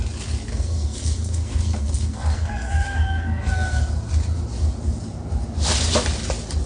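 A rooster crowing once, a single drawn-out call that falls slightly in pitch. Near the end comes a brief rustle of dry leaves.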